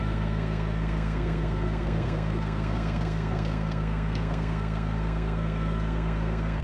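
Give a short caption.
Kubota 25-horsepower compact tractor's diesel engine running steadily.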